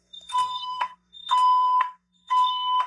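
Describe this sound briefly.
Fire alarm system in alarm after a pull station is pulled.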